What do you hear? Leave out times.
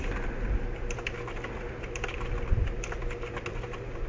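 Computer keyboard being typed on: quick, irregular key clicks in short runs, faint, over a low steady hum.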